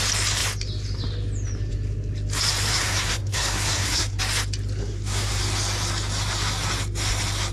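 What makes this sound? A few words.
aerosol spray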